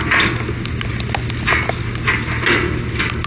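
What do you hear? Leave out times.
Rain.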